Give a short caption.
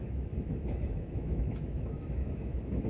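Mugunghwa-ho passenger train running along the line: a steady, even rumble of wheels on rails, with a few faint clicks now and then.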